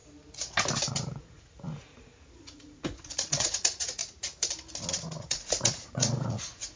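A small dog growling in about three short low bursts, among quick clicking and scuffling as it moves about on a wooden floor.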